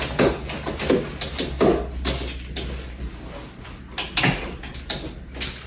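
Curtain rod and blackout curtains being handled and fitted overhead: a string of sharp, irregular clicks and knocks, about seven of them, the loudest about two seconds in.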